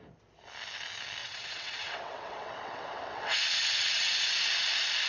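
Oxy-fuel brazing torch flame hissing. It gets louder in two steps, about half a second in and again about three seconds in, as the gas is turned up to set a flame with a strong excess of fuel gas for brazing aluminium.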